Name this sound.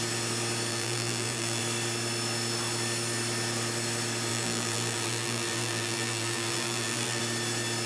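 machining centre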